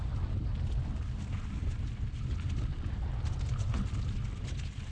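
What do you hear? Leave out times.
Heavy, steady wind buffeting on a GoPro action camera's microphone while riding a mountain bike, a continuous deep rumble. Small scattered knocks and rattles come through from the bike rolling over the rough field track.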